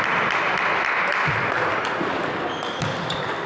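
Table tennis balls clicking off bats and tables in a rally, quick clicks about three or four a second for the first two seconds, then sparser, over steady hall noise.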